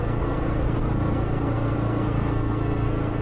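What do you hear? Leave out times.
A motorbike's engine running at a steady cruising speed, with road and wind noise and a few brief rushes of noise.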